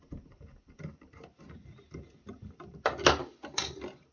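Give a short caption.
A small screwdriver turning out the screws of a circuit board held in a plastic housing, with scattered light clicks and scrapes.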